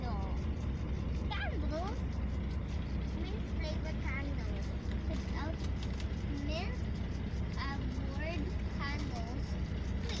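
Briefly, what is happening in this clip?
Steady low rumble of a moving bus heard from inside the passenger cabin, with scattered quiet voices over it.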